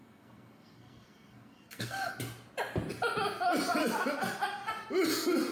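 A man coughing and sputtering after choking on a gulp of his drink, breaking out about one and a half seconds in with loud, irregular coughs and gasps. A child laughs along with it.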